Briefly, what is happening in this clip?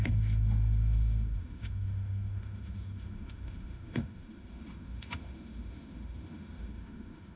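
Hand cutters being forced through a thick motor battery cable, with sharp snaps as the copper strands give way.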